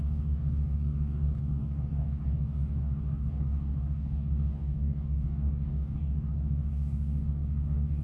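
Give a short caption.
Car engine and road noise heard from inside the cabin while driving on a snow-covered road.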